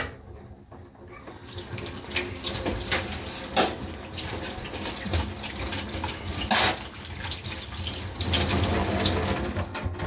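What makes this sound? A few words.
kitchen tap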